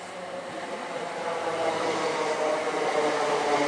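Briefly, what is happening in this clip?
Electric multiple-unit passenger train passing along the platform.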